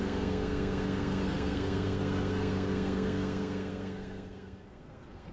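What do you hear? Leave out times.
A 150 hp outboard motor running steadily at speed, with several even tones and a rush of water and wind.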